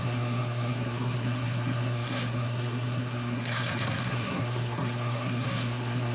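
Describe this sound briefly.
Steady low hum of a kitchen range hood fan, with scattered short crackles and rustles as dry instant noodles are broken by hand out of a plastic bag into a pot.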